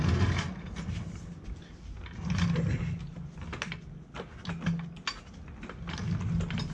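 Trolley floor jack being rolled over concrete on its wheels, rattling and giving irregular clicks and knocks as it is pushed into place.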